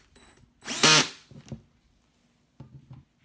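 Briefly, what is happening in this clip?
Cordless drill-driver running in short bursts as it drives small screws into a fuel rail.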